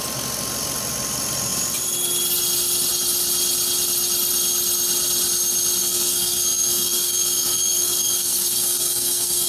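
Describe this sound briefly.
A drill press running and boring holes in wooden frame parts, with a dust-collection hose on the bit.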